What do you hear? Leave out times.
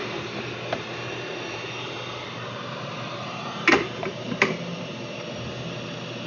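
Hot-air rework station blowing a steady rush of air onto a circuit board to melt the solder for a new charging connector.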